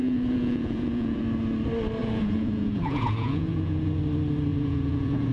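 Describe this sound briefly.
Motorcycle engine running under way, heard from on board the bike, its pitch falling and rising several times with throttle and gear changes over a steady rush of noise. A few brief high-pitched sounds cut in.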